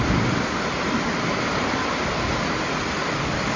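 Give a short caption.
Very heavy rain pouring down onto paving and roofs, a dense steady hiss, with gusts of wind swelling in now and then.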